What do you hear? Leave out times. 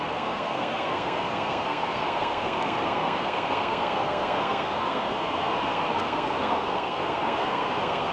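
Steady rush of flowing water.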